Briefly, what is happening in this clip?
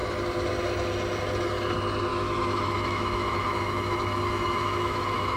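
Electric winch on a pickup's front bumper running steadily, its motor whining as it pulls in the cable.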